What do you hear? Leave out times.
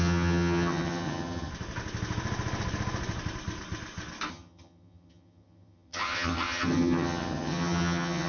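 GY6 150cc single-cylinder four-stroke scooter engine being started and run, revs swelling and falling under repeated throttle blips.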